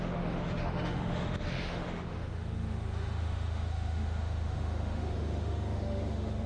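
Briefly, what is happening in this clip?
TGB Blade 1000 quad's engine running under way, heard from on board, with a steady rush of wind and road noise.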